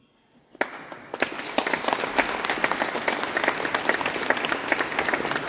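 Audience applause: a single clap about a second in, then many hands clapping steadily, cut off suddenly near the end.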